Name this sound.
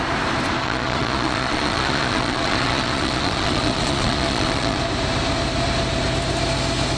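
diesel locomotive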